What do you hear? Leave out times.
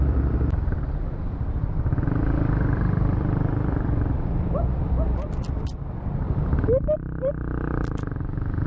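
2018 Honda CB150R's single-cylinder engine running under way in traffic, with wind noise over the mic. The engine note rises briefly several times as it revs, and there are a couple of short clicks.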